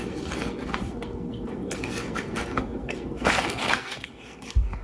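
Close-up eating sounds: chewing a mouthful of curly fries, with scattered faint crunches and clicks as fingers pick through the paperboard fry box. A louder burst of crackling comes about three and a half seconds in.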